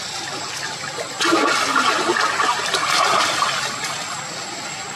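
Water splashing and sloshing as macaques move and swim in a shallow muddy pool, with a run of louder splashes from about one and a half seconds in to about three and a half seconds.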